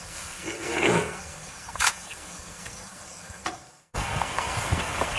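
Outdoor field ambience with a run of faint high chirps, a brief louder voice-like call about a second in and a sharp click at two seconds. The sound fades out just before four seconds and comes back as a steady windy rumble.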